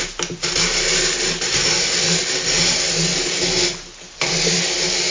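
Hand-cranked Benzer apple peeler, corer and slicer being turned. Its threaded shaft grinds steadily through the frame while the blade pares the peel and slices the apple into a spiral. The cranking stops briefly about three and a half seconds in, then carries on.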